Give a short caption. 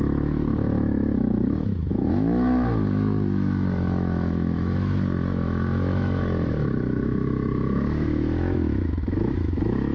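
AJP PR7 adventure motorcycle's single-cylinder engine running under load as the bike is ridden through a river crossing.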